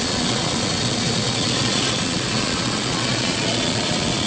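Multirotor drone's electric motors and propellers whirring steadily as it hovers, holding its position.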